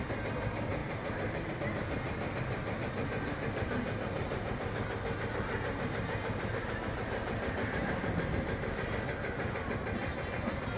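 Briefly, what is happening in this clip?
Vintage tractor engine running with a steady rhythmic beat as the tractor drives past towing a trailer over cobblestones.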